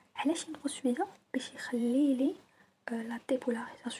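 Speech only: a voice talking in short phrases with brief pauses.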